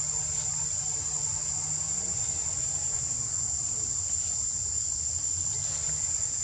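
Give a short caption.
A steady, high-pitched insect drone.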